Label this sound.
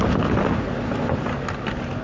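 ventilation fan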